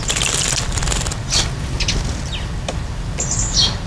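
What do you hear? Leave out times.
Great tit bathing, splashing water with fluttering wings in three bursts.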